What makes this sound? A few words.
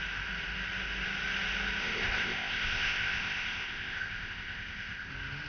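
snowmobile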